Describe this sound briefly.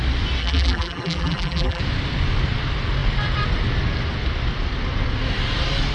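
Road traffic: cars idling in a queue and driving past, a steady mix of engine and tyre noise.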